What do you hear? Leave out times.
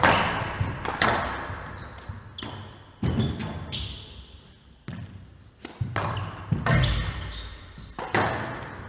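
Squash ball being struck by rackets and hitting the walls and floor of a glass court during a rally.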